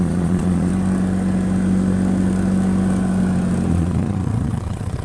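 Engine of a side-by-side UTV running steadily under way, heard from the vehicle's seat. About three and a half seconds in, the engine note drops as the machine slows.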